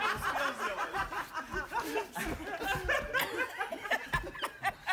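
Several people laughing and chuckling, with snatches of talk and a few short knocks.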